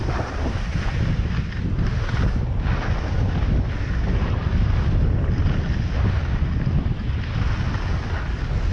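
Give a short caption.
Wind rushing over the microphone of a downhill skier's camera, a steady low rumble, with the hiss of skis sliding on packed snow swelling and fading with the turns.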